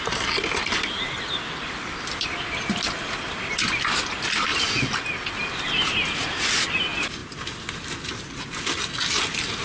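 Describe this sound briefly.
Hands and boots working in wet mud and muddy water: squelching, splashing and scraping.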